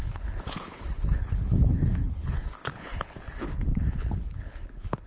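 Hikers' footsteps on a rocky trail, with a few sharp clicks and a low rumble that comes and goes.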